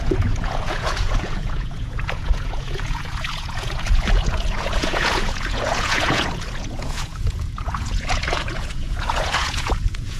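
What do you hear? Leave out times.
Shallow water sloshing and splashing as a person wades through a flooded paddy, with water trickling from a woven bamboo scoop basket full of wet weeds.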